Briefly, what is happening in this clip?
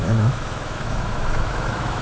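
Honda XRM125 Fi motorcycle's single-cylinder four-stroke engine running under way, with a steady rush of road and wind noise heard from a camera on the moving bike.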